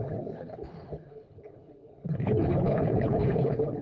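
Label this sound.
scuba bubbles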